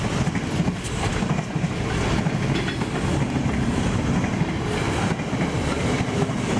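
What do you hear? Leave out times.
Wagons of a long intermodal freight train rolling past close by: a steady, loud rumble of steel wheels on the rails, with a constant run of clicks from the wheels passing over the rail joints.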